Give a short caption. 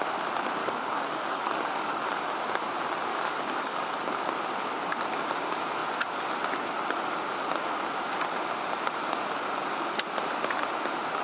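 Floodwater spilling over the full crest of a concrete dam wall, about 2.7 m deep over the top, and crashing into the turbulent plunge pool below: a steady, even rush of water.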